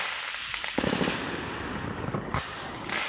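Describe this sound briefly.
Fireworks display: shells and rockets bursting one after another, sharp bangs each trailed by crackling.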